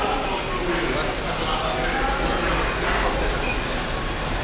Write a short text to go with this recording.
inside the shopping mall opernpassagen, soundmap nrw - social ambiences and topographic field recordings